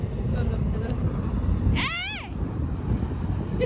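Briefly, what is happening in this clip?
Breaking surf with wind buffeting the microphone, a loud steady rumble.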